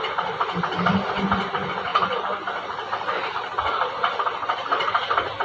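A perforated steel ladle stirring and scraping rice through watery masala in a metal pot, turning it top to bottom: a steady run of quick scrapes and small ticks.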